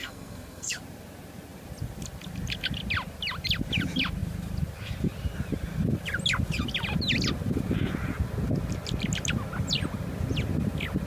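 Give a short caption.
Small birds squabbling on the ground, giving many short, sharp chirps that drop in pitch, in quick series, over a low, uneven rumble.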